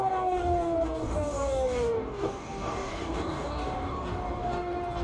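Electric go-kart motor whining, its pitch sliding down over the first two seconds as the kart slows, then holding steady, over a low rumble.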